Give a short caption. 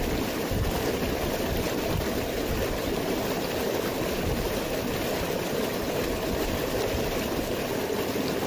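Shallow stream rushing and splashing over boulders in a small cascade, a steady noise of running water.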